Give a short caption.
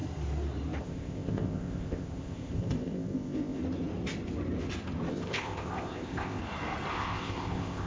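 Cabin noise of a ČD class 814.2 RegioNova diesel railcar under way: steady diesel and running noise with sharp knocks of the wheels over rail joints.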